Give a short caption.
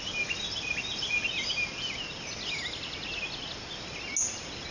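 Birds chirping, many short overlapping calls, over a steady high-pitched whine.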